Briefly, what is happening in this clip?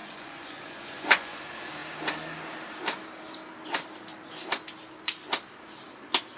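Kitchen knife slicing boiled bamboo shoot on a plastic cutting board: about a dozen sharp, irregular knocks as the blade goes through and hits the board.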